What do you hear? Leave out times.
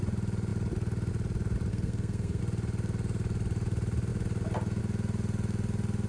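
1975 Case 224 garden tractor's engine running steadily, driving a homemade hydraulic wood splitter. Scattered knocks and cracks of firewood being split and handled sound over it.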